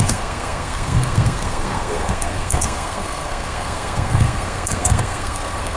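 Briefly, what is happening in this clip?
Computer keyboard keys being pressed in short, scattered bursts of typing, each press a light click.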